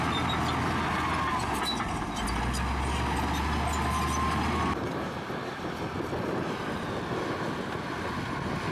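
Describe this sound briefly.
LiuGong crawler bulldozer's diesel engine running under load as it pushes dirt with its blade.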